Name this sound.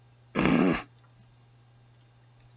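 voice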